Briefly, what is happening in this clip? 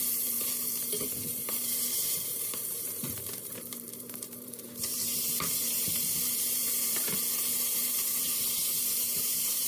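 Beef cubes searing in an enameled cast-iron Dutch oven: a steady sizzle, with occasional light clicks of metal tongs on the pot as the pieces are turned.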